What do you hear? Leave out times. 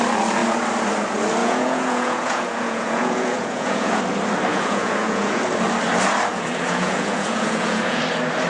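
Several street stock race sedans running hard on a dirt oval. Their overlapping engines rise and fall in pitch as the drivers throttle on and off through the turns and the cars pass by.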